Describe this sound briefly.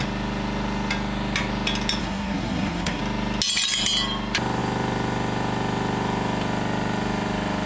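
Hydraulic press running with a steady hum while its ram crushes objects one after another, with clicks and cracks as they give way.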